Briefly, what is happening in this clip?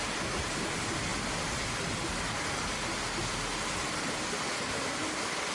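Very heavy rain falling steadily, with water streaming off a roof edge onto the flooded ground.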